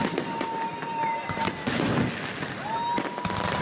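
Aerial fireworks display: shells bursting in a rapid, irregular series of sharp bangs and crackles. A steady high whistle sounds over the bangs, stops about halfway through and comes back near the end.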